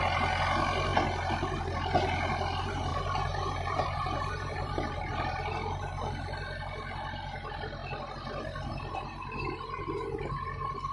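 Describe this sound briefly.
Backhoe loader's diesel engine running steadily under load as the front bucket works through a pile of broken rock.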